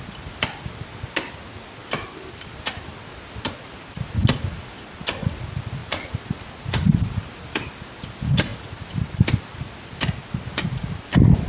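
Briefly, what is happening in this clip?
A hand tool working the ground at the foot of a log frame.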